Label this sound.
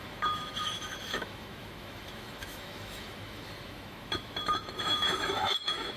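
cylinder sleeve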